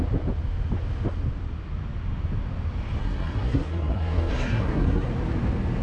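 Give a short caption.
A car driving slowly, heard through a camera mounted on the outside of the car: a steady low rumble of engine and tyres.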